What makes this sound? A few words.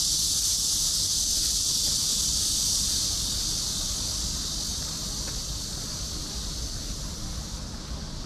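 insects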